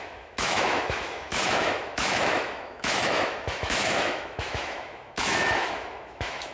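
Semi-automatic AK-pattern gun firing single shots at a steady pace, roughly one a second, each shot followed by a long echoing tail.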